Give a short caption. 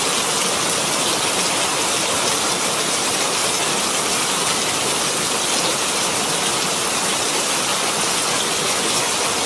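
Steady rain falling: an even hiss of many drops that never lets up or changes in strength.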